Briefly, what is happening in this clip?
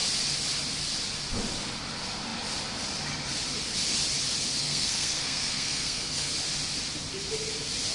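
Steady rush of splashing pool water.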